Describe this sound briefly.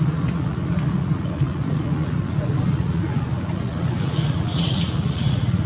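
Insects droning steadily at one high pitch, over a low steady rumble.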